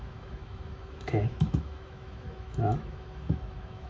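A few sharp clicks of a computer mouse, two in quick succession about one and a half seconds in, then one near three seconds and one a little later.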